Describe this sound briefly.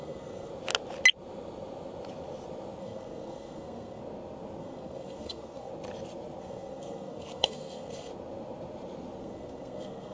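A steady hum inside a car cabin, with a few sharp clicks and scrapes from handling.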